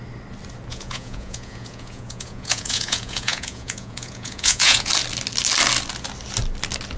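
A foil trading-card pack wrapper being torn open by hand, crinkling in several bursts, loudest about halfway through.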